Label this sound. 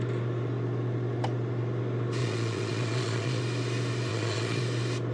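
airbrush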